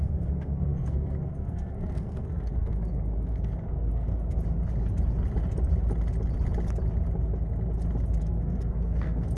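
Heavy truck heard from inside the cab while driving: a steady low engine and road rumble. The low part of the sound shifts and grows slightly stronger about four seconds in.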